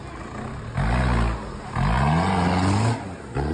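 Off-road 4x4's engine revving hard under load in repeated bursts, the pitch rising and falling with each blip, as the vehicle claws up a steep muddy bank.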